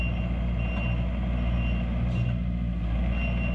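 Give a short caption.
Takeuchi TB240 mini excavator's diesel engine running steadily.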